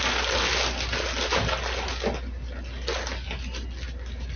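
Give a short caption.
Plastic freezer bags crinkling as they are handled, squeezed and twisted shut around the packed food.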